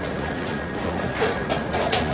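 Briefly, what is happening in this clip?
Sharp, irregular clicks of chess pieces being set down and a chess clock being pressed in a fast blitz endgame, over steady hall ambience with a faint constant high whine.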